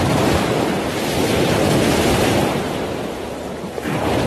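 Outdoor rushing noise of wind on the microphone mixed with the wash of ocean surf below, swelling and easing a few times.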